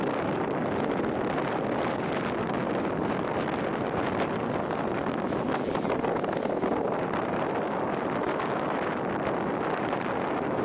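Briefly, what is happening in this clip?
Steady rushing noise of a boat under way on open water: engine and water noise mixed with wind buffeting the microphone.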